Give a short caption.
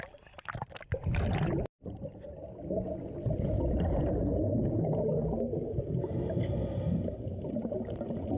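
Scuba diver breathing through a regulator, heard underwater.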